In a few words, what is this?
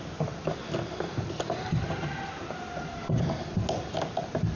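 hand tool handling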